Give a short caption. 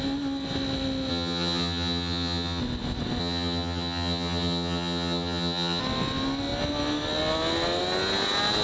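2013 Kawasaki ZX-6R inline-four engine through a Hindle full exhaust, heard onboard at track speed.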